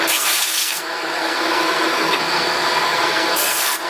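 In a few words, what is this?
drill press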